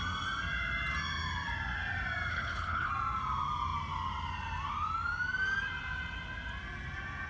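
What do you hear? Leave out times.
Sirens of Danish police cars and an ambulance wailing together, several slow rising-and-falling sweeps overlapping out of step, over a low traffic rumble.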